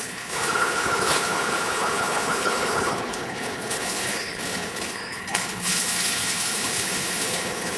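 A weigh-type powder filling machine on a sugar run. Its feeder runs with a steady hum for about two and a half seconds as sugar fills the weigh hopper. Later a click is followed by a rushing hiss of about two seconds as the weighed charge is released.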